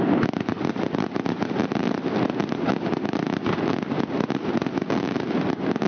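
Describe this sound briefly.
Daytime fireworks barrage: a continuous, dense run of bangs from salutes and shells, the reports packed too close together to count, with no let-up.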